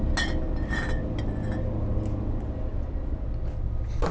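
Drink bottles and cans clinking and knocking as they are taken from a refrigerated drinks cooler, with a few clinks early and one louder knock near the end, over a steady low hum.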